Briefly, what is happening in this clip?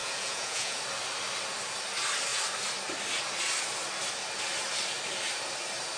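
A workshop vacuum runs steadily, drawing through a hose on the mitre saw's dust port.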